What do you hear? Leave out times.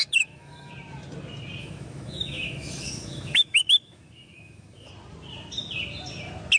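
Sooty-headed bulbul (kutilang) calling.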